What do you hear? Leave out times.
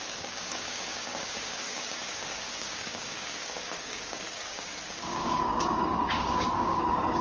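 Laptop burning under poured molten metal, crackling and sizzling.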